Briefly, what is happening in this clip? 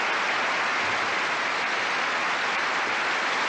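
Large concert-hall audience applauding: dense, steady clapping without a break.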